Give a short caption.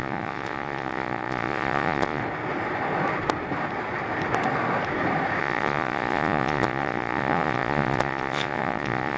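Thundercat inflatable racing boat running fast through swell: its outboard engine's steady drone under rushing wind and water, with many sharp knocks and splashes as the hull slams into the waves.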